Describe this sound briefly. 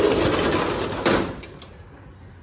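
Sliding glass window in a metal frame pushed open along its track.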